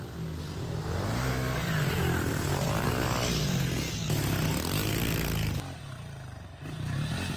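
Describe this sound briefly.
Dirt bike engines revving up and down, the pitch rising and falling over and over as the bikes ride the jumps.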